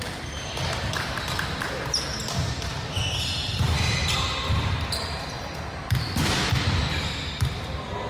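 Players' voices chatting and calling, echoing in a large sports hall, with a volleyball thudding on the wooden floor a few times, loudest about five and a half to six and a half seconds in and again just before the end. A brief high squeak comes about one and a half seconds in.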